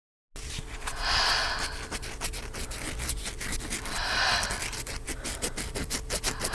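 A person breathing slowly and deeply: three breaths about three seconds apart. Under them runs a dense, steady crackle and a low hum that cut in suddenly out of dead silence just after the start.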